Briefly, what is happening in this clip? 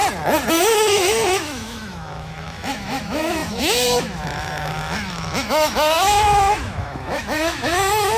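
Picco P3R nitro engine in a Mugen MBX7R 1/8-scale off-road buggy, revving up and backing off over and over as it laps the track.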